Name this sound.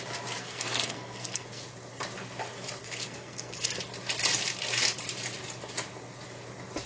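plastic wrapper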